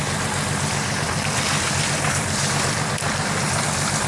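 A boat's motor running steadily low, under a steady hiss of wind and water.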